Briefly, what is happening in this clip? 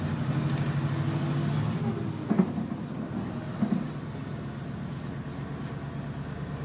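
Mercedes V8 diesel engine of a Neoplan N116 Cityliner bus running under way, heard from inside the cabin.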